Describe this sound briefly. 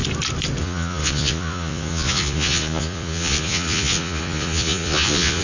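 Hands digging and scooping wet mud out of a hole in the ground, with rapid wet crackling, clicking and scraping.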